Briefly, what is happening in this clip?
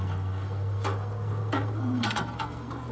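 Plastic headlamp and turn-signal assembly clicking and knocking against the fender and its mounting brackets as it is worked into place by hand, with about a dozen scattered taps. A steady low hum runs underneath.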